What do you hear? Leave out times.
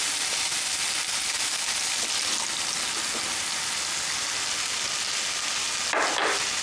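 Onion-tomato masala sizzling steadily in a frying pan as cooked chickpeas are tipped in.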